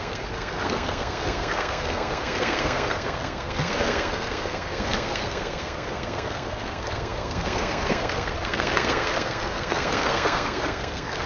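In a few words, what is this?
water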